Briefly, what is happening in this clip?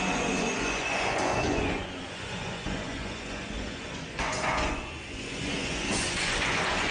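Antweight combat robots fighting.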